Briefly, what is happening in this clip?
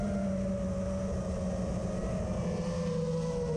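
FPV racing quadcopter's brushless motors and propellers whining, heard from the onboard camera, the pitch dipping and climbing again several times as the throttle changes.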